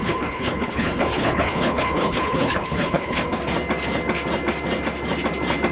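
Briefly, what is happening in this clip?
Old stationary diesel engine running steadily: a dense, even mechanical clatter, with a steady whistle-like tone throughout.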